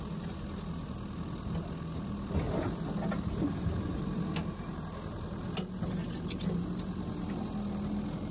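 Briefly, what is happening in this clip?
Case skid steer engine running steadily as it brings up and tips its loaded bucket.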